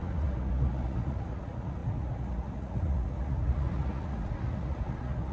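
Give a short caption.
Car driving at highway speed, heard from inside the cabin: a steady low rumble of tyres on the road and the engine.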